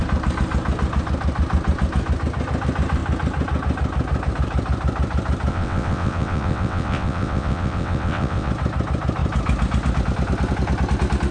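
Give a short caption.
Single-cylinder diesel engine of a công nông farm truck running with a steady, rapid chugging.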